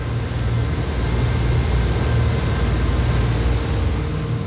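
Cabin cruiser's engine running at speed under way, a steady low drone under a rushing hiss of wind and water, growing a little louder in the first second or two.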